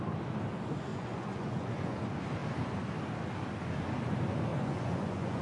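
Strong storm wind blowing in a steady rush of noise, without breaks or sharp gusts.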